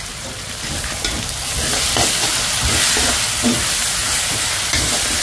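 Ground chilli, shallot and garlic spice paste sizzling in hot oil in a wok as it is sautéed and stirred, with a steady hiss and a few clicks of the utensil against the pan.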